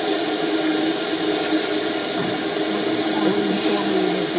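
Small steam tank locomotive standing with steam hissing steadily, with a faint voice partway through.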